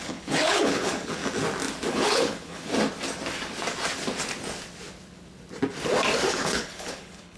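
Zipper on a soft gear case pulled open in a few short rasps, with rustling as the case is handled and the gimbal is lifted out.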